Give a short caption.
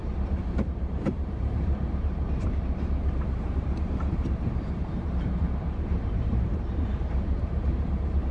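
Freight train of tank cars rolling steadily past, a continuous low rumble heard from inside a car, with a few sharp clicks scattered through it.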